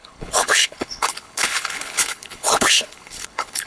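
A man's voice in short, breathy, indistinct bursts with pauses between them: quiet half-spoken sounds rather than clear words.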